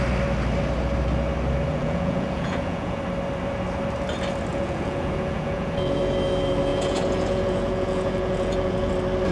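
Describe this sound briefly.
Motorway traffic and heavy diesel truck engines running, with a steady hum throughout and a few short engine revs. The sound changes abruptly several times.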